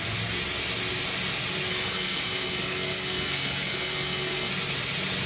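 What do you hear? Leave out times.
Double-head mitre saw for aluminium profiles running with a steady motor hum.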